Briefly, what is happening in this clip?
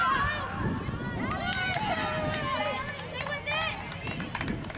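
High voices shouting and calling across a soccer field, several overlapping calls from players and the sideline.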